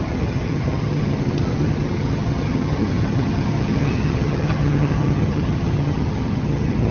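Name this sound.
traffic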